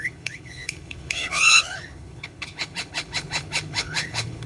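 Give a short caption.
Indian ringneck parakeets chirping and squawking in short, rising calls, scattered through the whole stretch among sharp clicks, over a steady low hum.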